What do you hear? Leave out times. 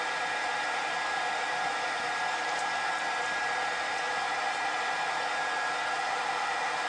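Steady, even whir of a wood lathe running with the turned handle spinning, with a steady high tone over it.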